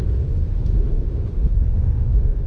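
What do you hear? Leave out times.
Steady wind rumble buffeting the microphone, over the wash of sea waves against the rocks.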